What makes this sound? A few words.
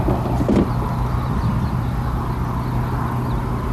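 pliers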